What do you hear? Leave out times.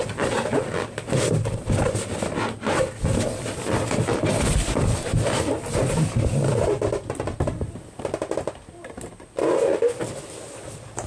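Inflated latex balloons being handled, rubbing and squeaking against each other and against fingernails, with scattered taps and rustles and a few short squeaks.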